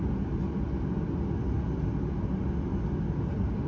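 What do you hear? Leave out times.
Boeing 737-800 cabin noise while taxiing, heard from a window seat over the wing: the CFM56-7B turbofan engines give a steady low rumble at taxi power.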